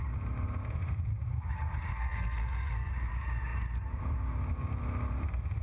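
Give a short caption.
Race car at speed on a track, heard from a microphone low on the front splitter: heavy wind buffeting and road roar, with the engine note rising in pitch under acceleration several times.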